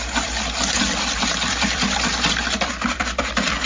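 Wire balloon whisk beating cream and sugar by hand in a stainless steel bowl, whipping it toward whipped cream: a rapid, steady run of clicking and scraping as the wires strike the metal.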